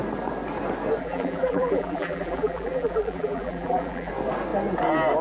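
A horse cantering on sand arena footing, a few dull hoofbeat thuds over a murmur of background voices. A man's voice starts speaking near the end.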